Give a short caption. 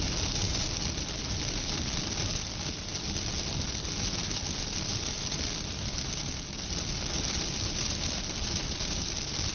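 Heavy rain on a moving car's windshield and roof, heard from inside the cabin as a steady hiss over the low rumble of the road and engine.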